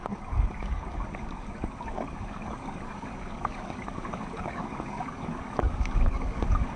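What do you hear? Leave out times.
River current heard from a camera held underwater.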